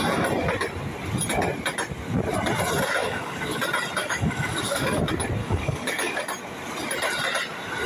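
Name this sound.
train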